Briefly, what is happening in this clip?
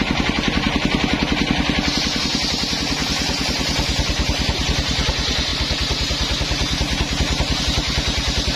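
Homemade engine-driven circular saw table running steadily while its blade rips a coconut-palm trunk into planks.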